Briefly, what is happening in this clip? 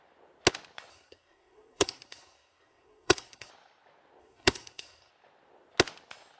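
Steyr AUG rifle firing .223 rounds in slow, steady semi-automatic fire.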